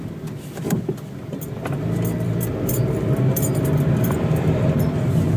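Inside a slowly moving car: steady low engine and road noise. There is one sharp click about half a second in, and from about one and a half seconds in light metallic jingling, heard as many short clicks.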